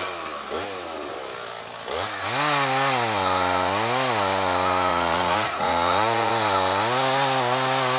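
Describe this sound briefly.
Stihl MS 440 two-stroke chainsaw with a 63 cm bar cutting into a tree trunk at full throttle, its pitch wavering as it bogs under load and picks up again.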